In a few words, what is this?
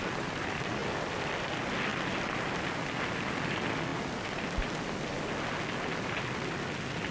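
noise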